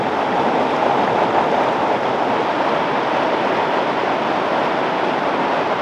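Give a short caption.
Mountain creek rushing over rocks and small drops: a steady, even whitewater rush.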